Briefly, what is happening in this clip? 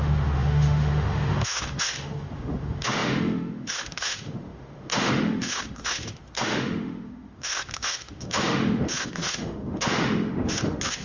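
Kel-Tec KSG 12-gauge pump-action bullpup shotgun firing shot after shot in quick succession.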